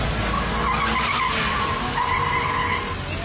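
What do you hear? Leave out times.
Cars going by on a busy street at night, engines running steadily.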